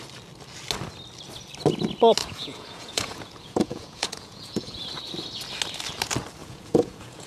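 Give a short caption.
Brussels sprouts being snapped off the stalk by hand.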